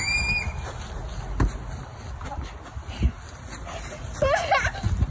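A young child's short, high-pitched squeal, a single sharp thump about two seconds later, and another brief child's vocal call near the end, over faint outdoor background.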